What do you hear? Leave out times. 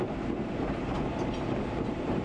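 Crawler excavator driving off a low-bed trailer and across a gravel yard: the diesel engine runs steadily under the continuous clatter of the steel tracks, with scattered clanks.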